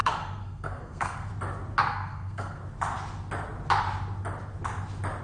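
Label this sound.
table tennis ball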